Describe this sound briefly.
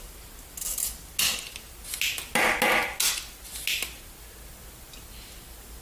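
Spring-loaded desoldering iron's plunger being pushed down and fired again and again, sharp clicks and snaps in uneven bursts, clearing molten solder out of the hot tip.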